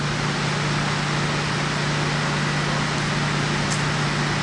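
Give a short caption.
Steady low hum under an even hiss, with a few faint light ticks.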